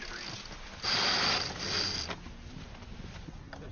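A sailboat's sheet running fast through its block and winch: a rasping whir that starts about a second in and lasts just over a second, over wind and water noise.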